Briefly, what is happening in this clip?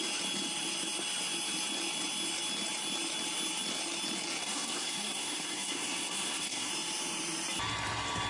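Electric hand mixer running with its beaters whisking egg whites into foam in a stainless steel bowl: a steady motor whine whose pitch steps up or down a few times.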